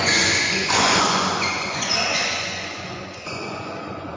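Badminton rally sounds: rackets striking the shuttlecock with short taps and thuds, and players' footwork on the court floor, with spectators' voices in the background.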